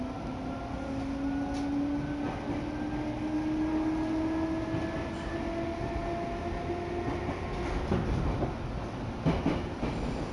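Seibu Ikebukuro Line electric train heard from inside the carriage as it pulls away from the station. The traction motors give a whine that rises steadily in pitch as the train accelerates, then fades about seven seconds in. Near the end the wheels knock over rail joints and points.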